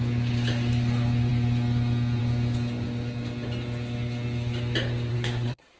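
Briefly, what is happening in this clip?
Electric boat lift motor running with a loud, steady low hum, with a few light clicks over it.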